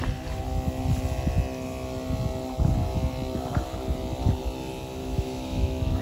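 A small motor running steadily at a constant pitch, with irregular low rumbling beneath it.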